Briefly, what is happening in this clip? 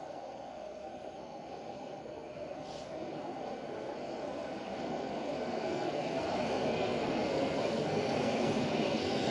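PKP class EN57 electric multiple unit running into an underground station platform.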